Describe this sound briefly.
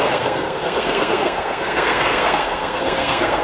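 Trains rolling past on the track: a dense, continuous wheel-and-rail rumble with a clatter in it, swelling and fading several times.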